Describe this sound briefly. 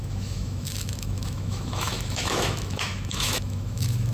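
Light kitchen handling sounds: faint ticks as a silicone pastry brush dabs the bread rolls.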